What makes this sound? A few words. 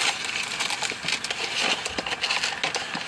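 paper packaging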